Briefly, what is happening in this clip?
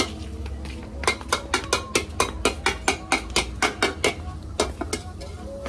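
A metal spatula tapping repeatedly against hard surfaces beside a covered wok.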